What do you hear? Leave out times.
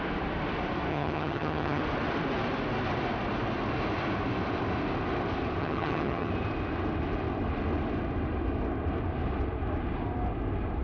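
Airbus A330-300 jet airliner taking off, its engines running at takeoff power in a loud, steady roar.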